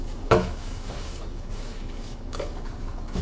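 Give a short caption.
Dough being handled on a stainless steel counter: a metal bench scraper scraping the steel as it lifts the dough, with a few short knocks.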